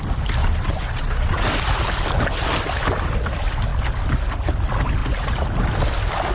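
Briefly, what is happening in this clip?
Wind buffeting the microphone in a steady low rumble, with choppy sea washing and splashing around a kayak being paddled.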